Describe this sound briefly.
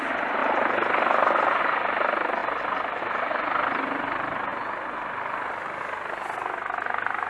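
AgustaWestland AW149 twin-turbine helicopter descending to land.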